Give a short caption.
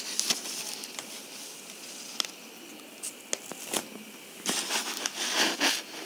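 Plastic crinkling and clicking as a hand handles a plastic bottle and plastic packaging, in short scattered bursts.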